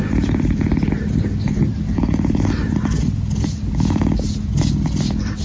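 Long-haired brown tabby cat purring while being stroked on the chin and head, a fast, steady rumble that runs in phrases with short dips between them as it breathes.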